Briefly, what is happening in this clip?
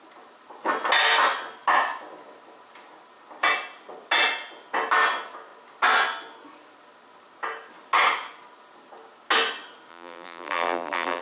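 Irregular metal clanks and clinks of a steel beam trolley being handled and fitted onto a gantry crane's beam, the strikes ringing briefly.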